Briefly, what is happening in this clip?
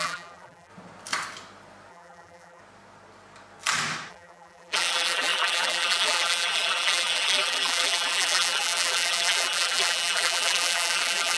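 A few sharp knocks.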